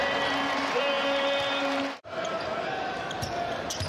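Basketball game sound in an arena: a ball dribbling on the hardwood court over crowd noise, with held steady tones through the first two seconds. The sound drops out abruptly about two seconds in, then the game noise resumes.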